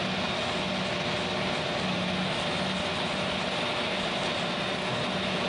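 John Deere 7350 self-propelled forage harvester running steadily under load while chopping corn silage and blowing it into a forage wagon. It makes a loud, even mechanical drone with a constant hum.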